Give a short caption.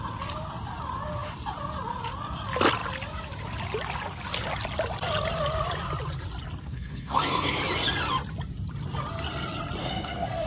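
Scale RC crawler wading through a muddy stream.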